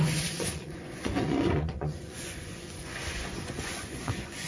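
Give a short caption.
Handling knocks and clatters of household objects, like a wooden drawer or cupboard door, against a low room background. There is a thud.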